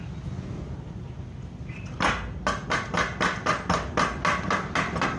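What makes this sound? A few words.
hammer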